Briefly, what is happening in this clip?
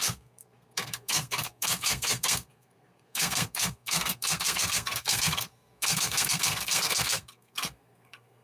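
1960s Smith Corona Coronet Electric typewriter being typed on.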